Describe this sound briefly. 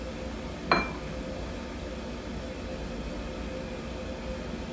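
Glass measuring cup and bowl knocking and clinking as ingredients are tipped in.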